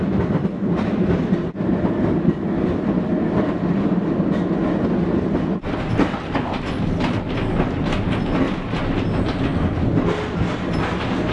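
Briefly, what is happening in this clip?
Old Brisbane drop-centre electric tram running along the track, heard from inside its open-sided passenger section: a steady rumble of wheels on rail.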